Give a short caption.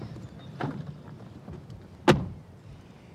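Soft knocks and shuffling as people climb into an SUV.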